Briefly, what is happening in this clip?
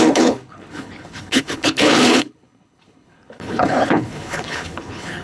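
Rough scraping and rubbing of wooden boards being pushed and worked together, in several short, irregular bouts.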